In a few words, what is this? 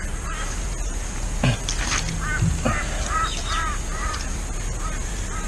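bird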